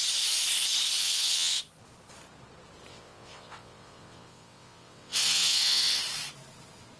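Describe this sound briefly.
Hot clothes iron pressed onto a wet cloth over a dented wooden tabletop corner, the water flashing to steam in six hissing bursts.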